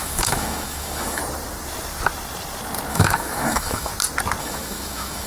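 A few sharp clicks and light knocks of handling against a quiet room background: a loud click under half a second in, a short cluster about halfway, and another sharp click soon after.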